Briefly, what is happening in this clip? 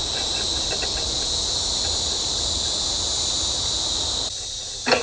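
Steady high insect chorus of crickets.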